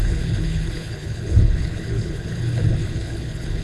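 Twin Suzuki 200 outboard motors idling: a low, uneven rumble, with one louder knock about one and a half seconds in.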